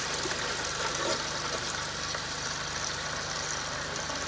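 Steady low hum of an idling engine, even throughout.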